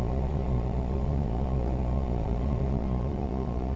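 Crane engine running steadily, a low even drone heard from inside the operator's cab.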